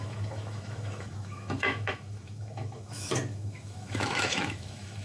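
Metal spoon clinking and scraping against a kadhai and plate as fried potato pakoras are lifted out of the oil: two sharp clinks about two seconds in, then two short scrapes.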